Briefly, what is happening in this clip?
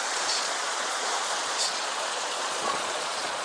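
Shallow mountain stream rushing over rocks in a riffle: a steady, even rush of water, with a few faint clicks.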